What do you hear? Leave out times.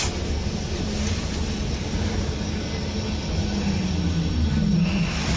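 KONE elevator car travelling in its shaft: a steady low rumble and hum of the ride.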